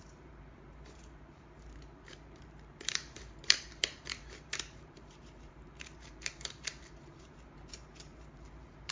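Hand-held salt grinder being twisted, its grinding head crunching coarse pink salt crystals in irregular runs of sharp clicks. The grinding starts about three seconds in and goes on in short spurts.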